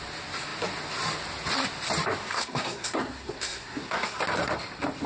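Irregular knocks, clicks and rustles of corrugated plastic electrical conduit being handled and shifted about on a workbench, starting about one and a half seconds in.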